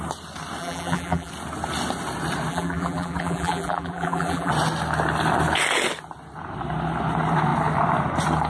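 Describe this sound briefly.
Jeep Grand Cherokee ZJ engine running at low speed as it drives down a dirt bank onto gravel, with tyre noise and small clicks over dirt and stones.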